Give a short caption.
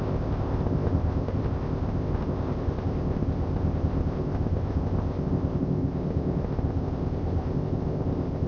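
Steady road and wind noise of a car driving along an interstate highway, a constant rush without changes or distinct events.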